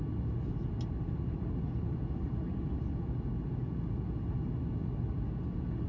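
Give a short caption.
Steady cabin roar inside a Boeing 737 MAX 8 during its descent on approach with the flaps extended: airflow rumble and its CFM LEAP-1B engines running, with a few faint steady tones above the rumble.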